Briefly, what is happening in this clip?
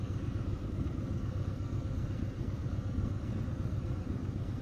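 Kawasaki VN2000's big V-twin engine running steadily under way at a constant pace.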